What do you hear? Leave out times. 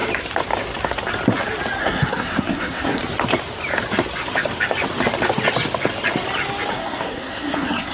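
A group of ducklings peeping continuously as they dabble in a shallow plastic basin of water.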